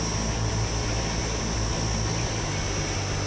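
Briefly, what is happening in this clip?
Steady mechanical hum of an aquarium's water pump heard underwater, a low drone with a constant high-pitched whine over it.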